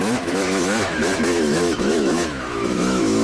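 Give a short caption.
Yamaha YZ250's two-stroke single-cylinder engine revving up and down again and again as the dirt bike is ridden on single track.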